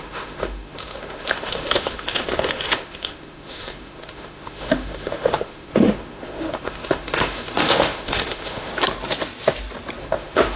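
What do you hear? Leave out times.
Plastic shrink wrap being torn and crinkled off a cardboard trading-card hobby box, in irregular crackles and sharper rips.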